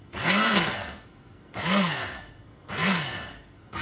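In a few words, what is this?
blender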